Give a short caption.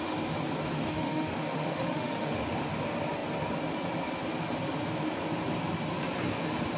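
Steady, unbroken roar of a high-pressure LPG burner firing under a large pot of milk.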